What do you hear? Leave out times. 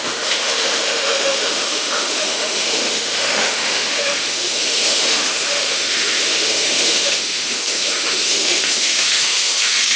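Water jetting hard from a cleaning spray wand onto a wet tiled floor and a small rug, a steady loud hiss: the rinse stage of a rug wash.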